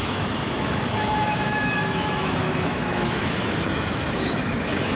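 Busy city road traffic: a steady wash of engine and tyre noise, with a few faint held tones above it.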